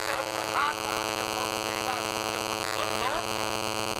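A man's preaching voice, amplified through microphones and a public-address system, with a loud steady electrical mains hum running under it.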